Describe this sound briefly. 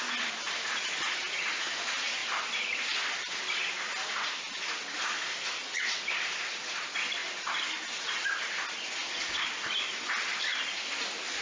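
Steady hiss of rain, with short chirps and squawks scattered through it from caged pet birds, cockatiels among them.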